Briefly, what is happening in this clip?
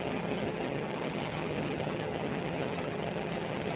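Hyundai 220LC crawler excavator's diesel engine running steadily as the machine digs earth with its bucket.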